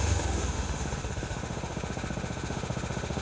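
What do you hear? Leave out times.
Gasoline engine of a Hud-Son Hunter portable bandsaw mill running steadily.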